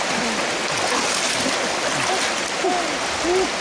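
Steady rush of shallow river water around the wading people's legs and the stones. From about halfway in, a run of short pitched calls, each rising then falling, comes over it.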